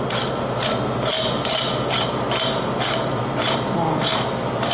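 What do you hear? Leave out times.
Metal parts of a Panasonic MK-G1500P meat grinder's head clinking and scraping as they are fitted together by hand.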